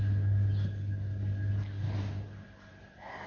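A loud, steady low hum that stops about two and a half seconds in.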